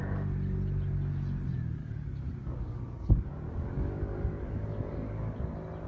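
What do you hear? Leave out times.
A vehicle passing.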